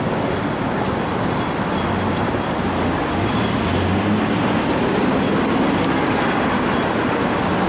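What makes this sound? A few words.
traffic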